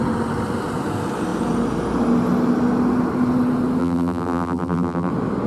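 Steady road traffic noise: engines and tyres of passing vehicles, with an even drone throughout.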